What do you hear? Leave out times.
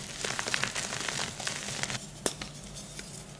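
Blocks of dyed gym chalk crumbled and crushed between fingers: continuous dry crackling and crunching, with a few sharp snaps as pieces break.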